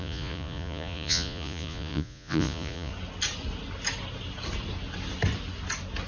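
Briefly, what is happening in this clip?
A person eating rice and raw greens by hand: scattered soft clicks and smacks from chewing and from fingers working the food on the plate, over a faint low hum.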